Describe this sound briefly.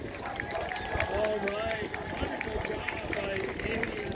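Outdoor crowd ambience: wind rumbling on the microphone under the voices of spectators.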